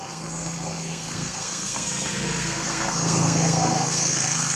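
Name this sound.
vehicle engine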